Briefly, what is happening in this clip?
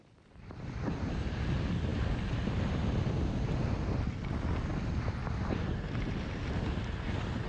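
Heavy wind rushing over the microphone on a fast downhill ski run, with skis scraping over snow.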